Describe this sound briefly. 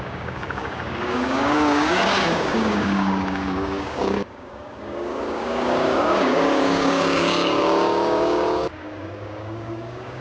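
Engines of a string of different cars driven hard past one after another, each rising in pitch as it revs up and falling away as it goes by, in about six short passes joined by abrupt cuts; one of the cars is a Bentley Bentayga SUV.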